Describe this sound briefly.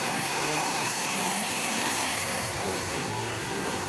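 Several two-stroke chainsaws revving over and over, their overlapping engine notes rising and falling in pitch.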